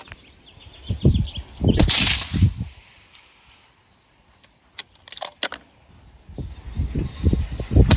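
Two shots from a Tikka T3x TAC A1 bolt-action rifle firing handloaded .223 Remington, about six seconds apart, each with a low rumbling echo after it. Between them come lighter metallic clicks of the bolt being worked.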